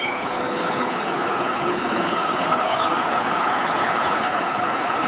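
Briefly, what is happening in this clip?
Street traffic with a Z-class tram pulling away from its stop and crossing the intersection.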